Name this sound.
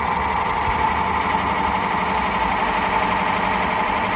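wood lathe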